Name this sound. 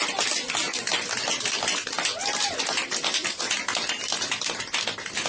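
camera shutter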